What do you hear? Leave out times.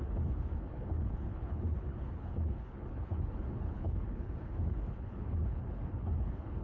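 Steady low rumble of a car driving at highway speed, heard from inside the cabin: tyre and road noise, with uneven low gusts of wind buffeting.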